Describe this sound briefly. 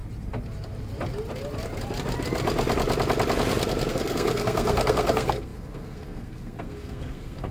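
Computerized embroidery machine (Brother Luminaire 2 Innov-is XP2) stitching out a tack-down placement line.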